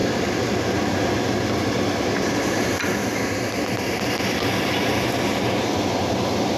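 Kitchen range hood fan running with a steady whir. There is a sharp click about two and a half seconds in, then a few lighter clicks.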